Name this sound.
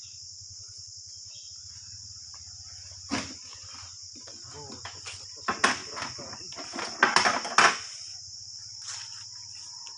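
insects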